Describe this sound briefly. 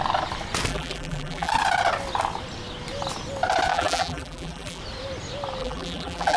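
White-naped cranes calling.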